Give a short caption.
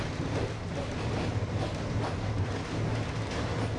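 Heritage tram No. 29 running along its track, heard on board: a steady low hum from its running gear with the wheels clicking and rattling over the rails.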